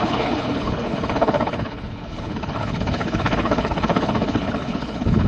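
Helicopter turbine and main rotor running close by as it lifts off, with a rapid, even rotor beat over a steady engine noise that grows a little louder near the end as the aircraft tilts.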